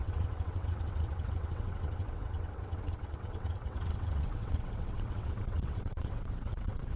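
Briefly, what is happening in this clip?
Aeronca Champion's 90 hp Continental four-cylinder engine and propeller running steadily at taxi power, heard from inside the small fabric-covered cabin as a constant low drone.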